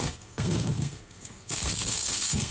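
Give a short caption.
Cardboard shipping box being torn open and its flaps handled by hand, in a run of short, uneven bursts of crackling, tearing noise.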